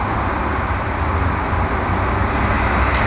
Entrance to cash and carry
Hertfordshire, UK